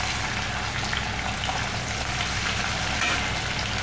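Freshly added chopped onion sizzling and crackling steadily in hot mustard oil in an aluminium kadhai, with one sharp click about three seconds in.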